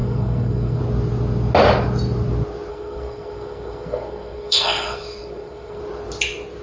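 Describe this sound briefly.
A man drinking beer from a glass.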